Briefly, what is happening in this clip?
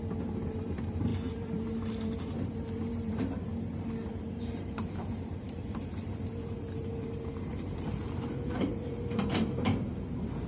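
Excavator's diesel engine running at a steady drone while the bucket digs and tears out a root stump.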